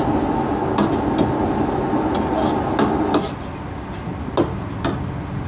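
Steel ladle knocking and scraping against an aluminium wok while onions and beef are stir-fried, with sharp clanks about every second, over a steady sizzle. The sizzle gets quieter about three seconds in.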